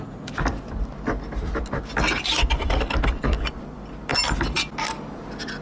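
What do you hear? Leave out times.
Metalworking on steel: a few filing strokes and clicks.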